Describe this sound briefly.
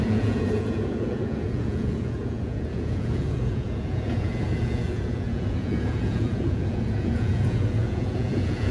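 Double-stack intermodal freight train's well cars rolling past, with a steady noise of steel wheels on the rails.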